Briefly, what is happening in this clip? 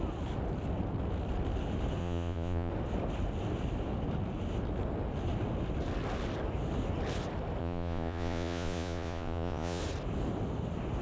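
Steady wind noise from airflow rushing over the microphone of the onboard camera on a Skysurfer RC foam plane in flight. No motor tone is heard, so the plane is gliding. The hiss flares briefly a few times.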